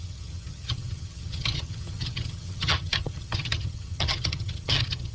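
Footsteps crunching in snow: a string of short, crisp crunches that start about half a second in and come faster and louder, as if approaching. A low steady hum runs underneath.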